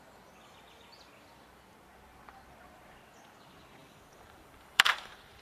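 A baseball bat hitting a pitched ball: one sharp, loud crack with a short ring, near the end, over faint outdoor ambience.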